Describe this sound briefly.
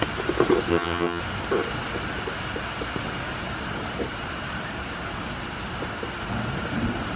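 Steady hiss of light rain on the goat house.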